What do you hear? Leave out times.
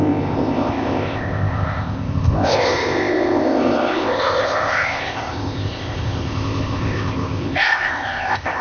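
BNSF diesel freight locomotives approaching a grade crossing: a low engine rumble grows steadily louder, and the horn sounds the crossing signal of four blasts, long, long, short, long. The last blast is the loudest and falls slightly in pitch as the lead locomotive reaches the crossing.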